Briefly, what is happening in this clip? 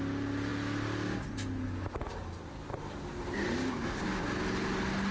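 Race car's engine heard from inside the cabin, accelerating and lifting off in turn, its pitch climbing, dropping back and climbing again several times, with a few sharp knocks and rattles from the car.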